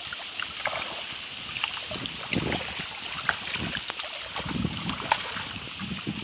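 A hooked fish splashing at the water's surface as it is pulled in and lifted out of the water, with the splashing heaviest in the second half. Wind rumbles on the microphone throughout.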